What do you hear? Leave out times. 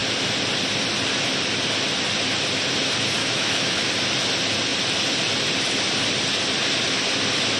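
Steady rushing rattle of river gravel pouring from a barge's hold down a chute during unloading, with a faint steady hum underneath.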